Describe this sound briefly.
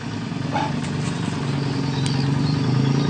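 Two-wheel hand tractor engine running steadily with a rapid pulsing chug.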